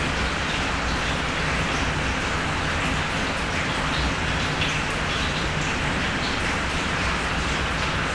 Sound effects > Natural elements and explosions
250723 234255 PH Heavy to medium rain on small backyard and metallic roof
Heavy to medium rain on small backyard and metallic roof. Recorded in July 2025 with a Zoom H6essential (built-in XY microphones). Fade in/out applied in Audacity.
cement, drops